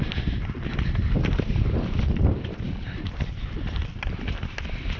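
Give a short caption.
Horses galloping on turf, heard from the saddle: a fast, irregular drumming of hoofbeats from the ridden horse and the horses close ahead.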